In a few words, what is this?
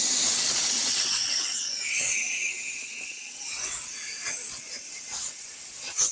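spray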